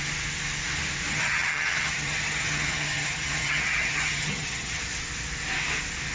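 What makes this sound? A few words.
cloth rubbing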